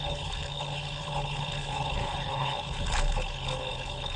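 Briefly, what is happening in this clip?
Steady road and traffic noise heard from a moving recumbent trike in city traffic.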